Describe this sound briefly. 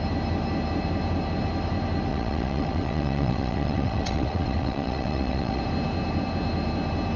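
DFB-class diesel-electric locomotive idling steadily at a standstill, a constant low engine hum with steady whining tones above it.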